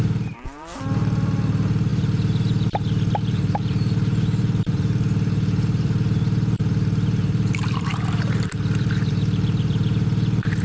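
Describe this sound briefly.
Small electric hobby motor running steadily with a loud buzzing drone, driving a miniature toy juice crusher through a rubber-band belt.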